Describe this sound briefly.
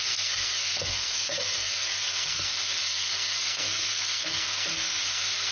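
Pork and vegetables sizzling in a non-stick frying pan while a wooden spatula stirs them, with scattered light knocks and scrapes of the spatula against the pan.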